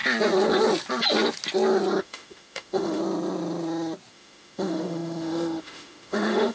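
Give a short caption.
33-day-old rough collie puppies growling as they play-fight: a string of high, pitched puppy growls and sharper cries.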